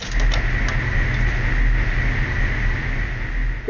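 Old television static: a steady hiss with a low hum and a steady high tone, a few clicks within the first second or so. It ends in a short falling blip and cuts off.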